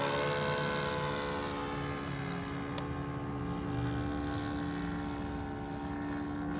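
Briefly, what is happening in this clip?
Radio-controlled Gee Bee racer model airplane's motor and propeller on a pass.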